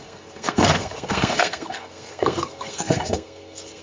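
Hands rummaging in a cardboard box and pulling out a plastic-wrapped part: rustling of plastic and cardboard with a few light knocks, the loudest about a second in.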